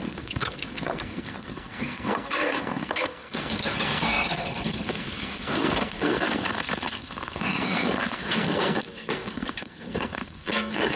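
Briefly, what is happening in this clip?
A knife scraping and cutting a pike on a wooden cutting board, with frequent sharp clicks and knocks, and split firewood being laid into a fire pit with wooden knocks.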